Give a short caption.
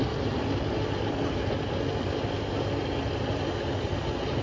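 Countertop electric blender running steadily at high speed, blending a drink.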